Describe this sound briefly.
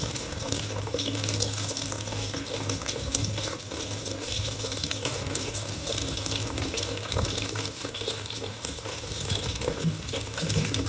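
Tap water running and splashing steadily onto calamansi fruit in a basin as they are washed.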